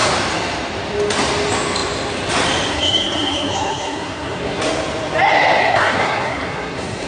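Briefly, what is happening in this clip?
Badminton rallies in an echoing sports hall: sharp cracks of rackets striking the shuttlecock, close and from neighbouring courts, with short high squeaks of shoes on the court. Players' voices run underneath.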